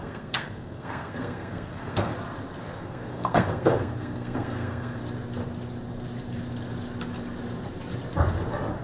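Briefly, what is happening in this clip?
Restaurant kitchen work: water running steadily under repeated sharp clatters and knocks of dishes and utensils.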